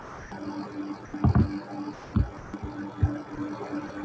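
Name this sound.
clicks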